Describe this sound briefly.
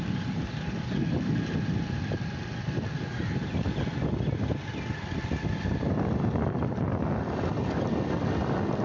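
Wind buffeting the microphone over the steady running noise of a vehicle travelling along a road.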